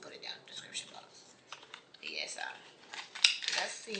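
Handling of a sunglasses box and its plastic wrapping: a scattered run of light clicks and crinkles, the sharpest about three and a half seconds in.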